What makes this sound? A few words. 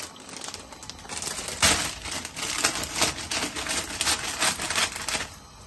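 plastic bag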